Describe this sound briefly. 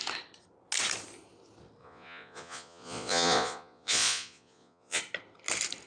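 Battery pack parts being handled during a teardown.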